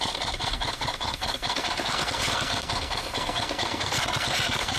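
Airsoft rifle firing on full auto: a long, unbroken rattle of rapid shots, about ten or more a second, held through the whole stretch.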